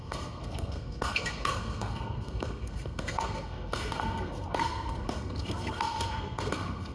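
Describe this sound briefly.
Pickleball paddles popping against the plastic ball in a rally.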